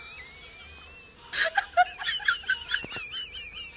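A person laughing in a quick run of short bursts about one and a half seconds in, over a faint, steady, wavering high whine.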